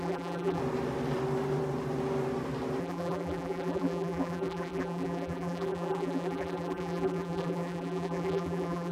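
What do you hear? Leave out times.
Nissan GT-R GT1 race car's 5.6-litre V8 idling steadily while it warms up.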